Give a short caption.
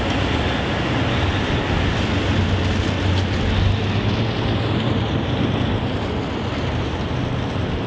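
Taxi boat under way: a steady low engine drone beneath a constant rush of wind and water.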